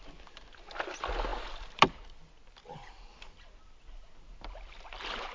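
Water splashing and sloshing as a long-handled landing net is swept through the water to land a hooked bass, with a single sharp knock about two seconds in.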